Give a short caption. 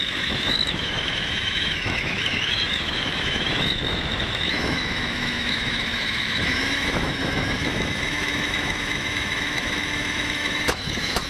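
Electric RC car's motor and drivetrain whining, heard from the car itself, with the pitch shifting as its speed changes.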